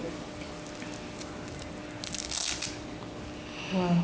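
A short burst of rustling, tearing noise, about half a second long, a little past halfway, with a few sharp clicks in it, over a quiet room with a faint steady hum.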